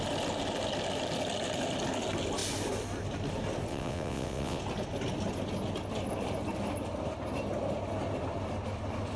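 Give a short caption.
Diesel engine of a fire apparatus running steadily, a deep even drone with a fine regular throb.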